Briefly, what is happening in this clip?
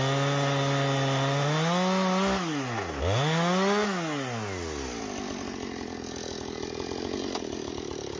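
Husqvarna 460 Rancher two-stroke chainsaw on an Alaskan chainsaw mill ripping lengthwise through a cedar log under load, its engine speed steady with a few brief dips.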